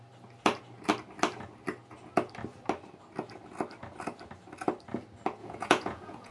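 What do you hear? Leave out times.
Tailor's shears clipping small notches into the seam allowance around a stitched curved neck opening in layered blouse fabric and lining.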